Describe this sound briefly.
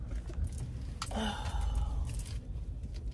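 Keys jangling and clinking in many small, irregular clicks over the steady low rumble of a car.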